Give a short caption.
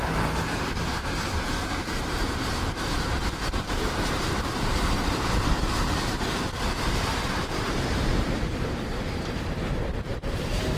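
A car driving along a road: a steady engine note with tyre and wind noise, and the engine pitch shifting a little now and then.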